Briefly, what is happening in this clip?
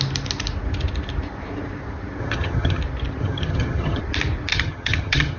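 Typing on a mechanical keyboard fitted with Akko Penguin silent switches: soft, muffled keystrokes in short flurries of several presses, with brief pauses between.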